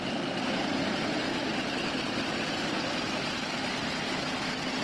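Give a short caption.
Piston engine of a World War II-era propeller airplane running steadily at taxi power as the plane taxis.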